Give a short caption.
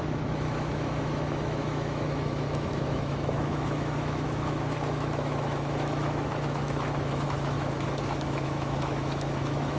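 Steady engine hum of a slow-moving motor vehicle.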